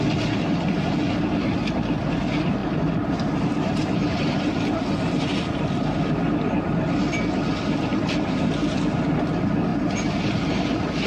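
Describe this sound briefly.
Purse-seine fishing boat's engine running steadily, with a few short knocks and clicks over the drone.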